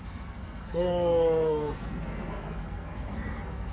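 A man's voice holding a drawn-out 'oh' for about a second, starting about a second in, its pitch sinking slightly. Underneath is a steady low background rumble.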